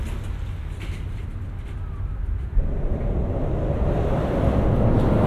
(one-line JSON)
{"title": "Montreal: Charlevoix Bridge (under) - Charlevoix Bridge (under)", "date": "2009-05-04 18:05:00", "description": "equipment used: Olympus LS-10 & OKM Binaurals\nStanding underneath the Charlevoix Bridge, there is an interesting mixture of traffic above, passing bikes/inline skates/runners, and birds.", "latitude": "45.48", "longitude": "-73.57", "altitude": "12", "timezone": "America/Montreal"}